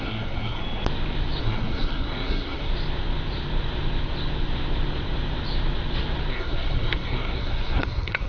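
A steady mechanical hum with a low droning pitch, like a running or idling vehicle. It changes abruptly about a second in, and near the end a deeper, louder hum takes over.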